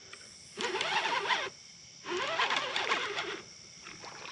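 Conventional fishing reel being cranked to bring in a hooked fish: two stretches of whirring gear noise, each about a second long, the first starting about a second in, with a pitch that wavers with the speed of the handle and a short pause between.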